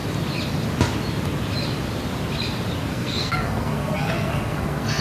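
Small birds chirping in short, scattered calls, with a quick wavering trill near the end, over a steady low background rumble; a single sharp click about a second in.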